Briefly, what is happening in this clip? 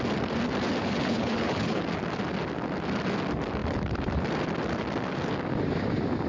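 Strong wind buffeting the microphone over storm surf breaking and washing up a sandy shore, a loud, steady rush.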